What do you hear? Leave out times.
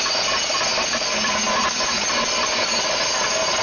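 Chenda, the Kerala cylindrical drum, beaten with sticks in a fast, dense, continuous roll that blurs into one steady loud roar.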